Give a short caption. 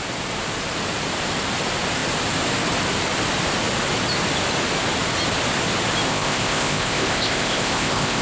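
Steady rushing of a waterfall.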